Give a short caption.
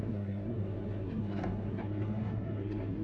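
Excavator's diesel engine running steadily, heard from inside the cab while the machine digs and loads soil.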